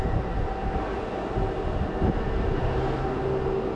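Suspended spinning glider ride running along its overhead track: a steady mechanical rumble of wheels on rail with a constant hum underneath.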